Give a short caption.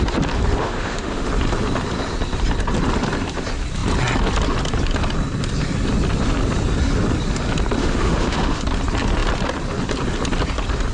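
Mountain bike descending a dirt and root singletrack: a continuous rumble of tyres over the trail, with wind buffeting the microphone and many small rattles and knocks from the bike.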